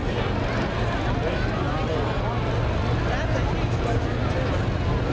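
Crowd of spectators chattering, many voices overlapping, over a steady low mechanical hum.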